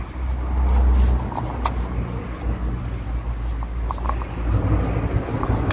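A few small clicks and rubbing sounds as gloved hands handle a plastic oil filter housing cap, over a steady low rumble that is strongest for the first second or so.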